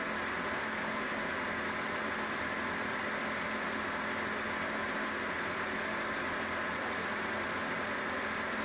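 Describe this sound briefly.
CNC roll turning lathe running under a continuous cut, its turning tool taking a chip off a metal roll: a steady, unchanging machine noise with a faint constant hum.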